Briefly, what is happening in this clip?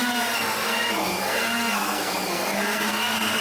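Numatic Henry HVR200 vacuum cleaner's 620 W single-speed motor running, drawing air through an Airobrush air-driven turbo brush as it is pushed back and forth over a rug.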